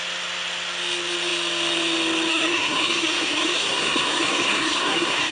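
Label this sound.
angle grinder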